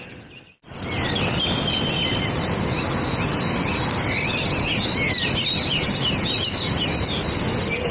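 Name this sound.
birds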